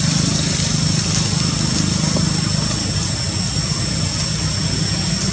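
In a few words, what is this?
engine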